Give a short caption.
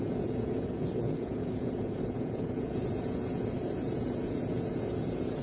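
Rooftop central air-conditioning condensing unit running: a steady mechanical hum with a constant low tone and a faint high hiss over it.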